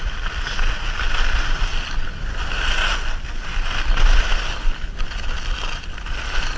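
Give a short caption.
Skis running and turning over groomed piste snow at speed: a continuous scraping hiss that swells and fades with the turns, over low wind rumble buffeting the camera's microphone.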